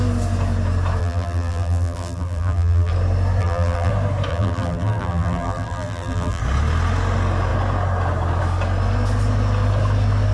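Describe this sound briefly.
Case 580 Super K backhoe loader's diesel engine running under load as it pushes into brush.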